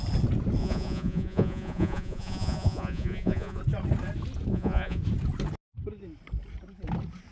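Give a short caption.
Low rumble of a sport-fishing boat's engine with wind buffeting the microphone and indistinct voices.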